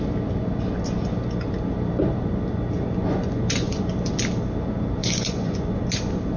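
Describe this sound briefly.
Snow crab shell being picked apart by hand: scattered short, sharp cracks and clicks as pieces of shell are snapped and pulled from the meat.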